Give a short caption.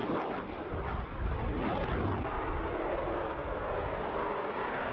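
Military jet flybys: the steady roar of an F-35's turbofan engine, with a high whine that wavers in pitch.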